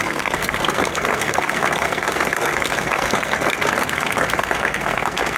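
Crowd applauding steadily, a dense spell of many hands clapping.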